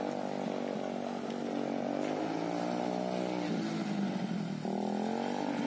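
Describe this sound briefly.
Student-built go-kart's small petrol engine running under throttle as the kart is driven, its pitch rising and falling again and again as the driver opens and eases the throttle.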